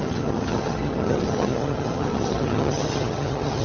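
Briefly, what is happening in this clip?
Ex-Keio 5000 series electric railcar running at speed, heard from inside the car: a steady rumble of wheels on rail with a constant low hum and a faint high whine.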